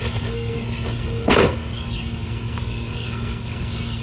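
A single sharp knock about one and a half seconds in, as the weather station's parts are handled on a workbench, over a faint steady hum and faint bird chirps.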